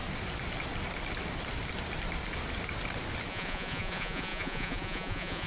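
N gauge Blue Pullman model train running past on the track: a faint, fast, irregular ticking and pattering from its wheels on the rails.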